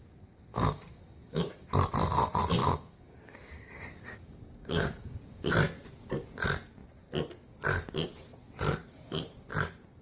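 Young pig grunting in short bursts: a cluster about two seconds in, then roughly two grunts a second from about five seconds in until near the end.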